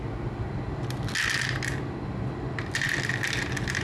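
Dry cat kibble tipped onto a window ledge, the hard pellets clattering and scattering in two bursts, about a second in and again from about three seconds in.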